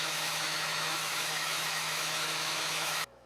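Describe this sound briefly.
Handheld random orbital sander with a dust-extraction hose running as a padauk marimba bar is pressed against its pad.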